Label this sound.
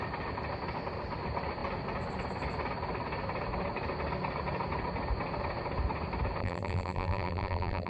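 bulldozer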